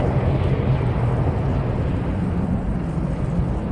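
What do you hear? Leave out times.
Distant steady rumble of a Mitsubishi CRJ-900's twin turbofan engines as it lands, mixed with gusty wind on the microphone.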